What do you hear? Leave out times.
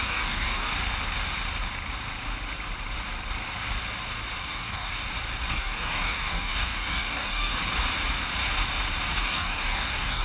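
Dual-sport motorcycle riding along a road, heard from a camera mounted on the bike: the engine runs steadily under heavy wind noise on the microphone.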